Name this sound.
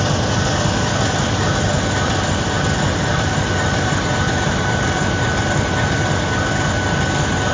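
locomotive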